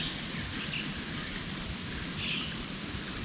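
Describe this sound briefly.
Outdoor riverside ambience: a steady low rumble with short, high bird chirps scattered through it.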